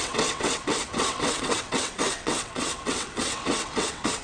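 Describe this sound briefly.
Oil-painting brush tapping and stroking paint onto a stretched canvas.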